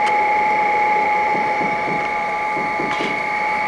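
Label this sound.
machine whine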